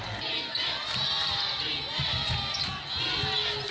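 A basketball being dribbled on a hardwood court, repeated low bounces over the murmur of an arena crowd.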